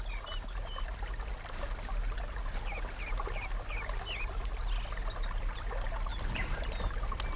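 Forest ambience: small birds chirping in short, scattered calls, more often from about two and a half seconds in, over a steady soft wash of trickling water.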